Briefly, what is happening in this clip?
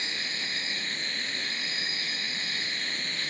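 Night-time tropical forest chorus of insects and frogs: a dense, steady, high-pitched trilling.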